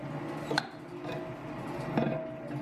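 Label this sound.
metal shaper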